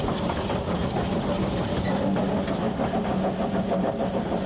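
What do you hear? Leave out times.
Eureka & Palisade No. 4, a wood-burning Baldwin 4-4-0 narrow-gauge steam locomotive, running along the track: a steady dense sound of exhaust, steam hiss and running-gear and rail clatter.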